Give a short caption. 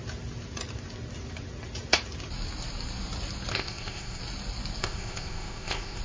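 Diced Spam sizzling in a frying pan: a steady hiss with scattered sharp pops and clicks.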